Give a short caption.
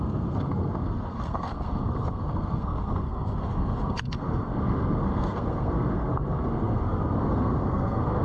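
Mountain bike ridden over a dirt trail: tyres on the ground, with small clicks and rattles from the bike.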